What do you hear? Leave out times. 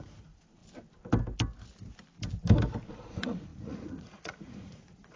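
Scattered knocks and clunks as gear and the john boat are handled.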